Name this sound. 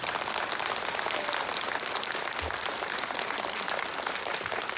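applause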